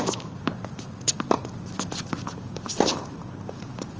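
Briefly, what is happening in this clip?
Tennis rally.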